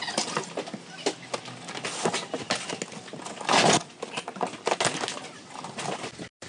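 Cardboard packaging being handled: a large box's lid lifted open and the inner cardboard boxes drawn out, giving scattered rustles, scrapes and light knocks, with a louder rustle about three and a half seconds in.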